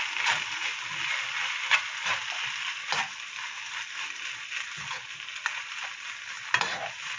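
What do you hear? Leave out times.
Kimchi fried rice with diced ham sizzling in a hot frying pan while a plastic spatula stirs and turns it. Steady hiss with irregular scrapes and knocks of the spatula against the pan.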